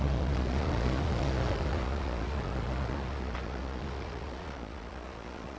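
Ocean surf washing onto a beach, an even rush of waves that slowly fades, over a low steady drone.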